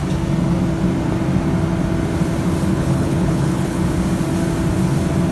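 Steady mechanical drone of the fume-extraction machinery that draws vapour off electroplating tanks, with a constant hum running through it.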